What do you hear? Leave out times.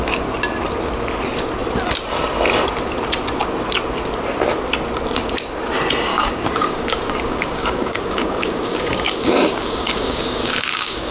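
Close-up eating sounds of two people eating by hand: chewing and crunching of crisp food, with many short sharp clicks.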